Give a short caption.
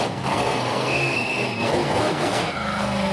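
A monster truck's engine revving up and down hard, its pitch climbing and falling, with several short, loud surges.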